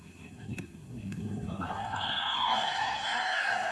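A person's long, drawn-out shout from the sideline, starting about one and a half seconds in: it rises, then holds and sinks slightly for about two seconds. Before it, wind rumbles on the microphone.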